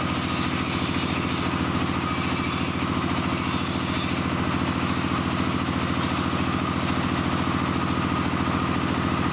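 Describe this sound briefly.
Small engine running steadily at an even speed, a constant low drone with no change in pitch.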